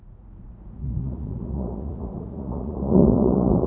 Distant Thunder 1
Deep, rolling thunder. Not very loud. Makes for good storm background noise or as part of a large explosion's reverberation.
A bit low quality and is intended to be played at a low volume. Sounds awesome played at about 8 times the speed.
Recorded with a H4n Pro (built-in mics) 16/10/2019
Edited with Audacity (v2.3.2) 21/10/2021
boom, distant, field-recording, lightning, rain, rumble, storm, thunder, thunderstorm, weather